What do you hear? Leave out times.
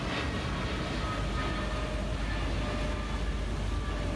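Steady rumble of a cruise boat underway, its engine running under loud wind buffeting the microphone and water rushing past the hull.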